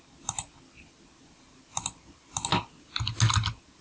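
Computer keyboard keystrokes typing a short number: a few separate clicks, then a quicker run of keystrokes with a low thump in the last second or so.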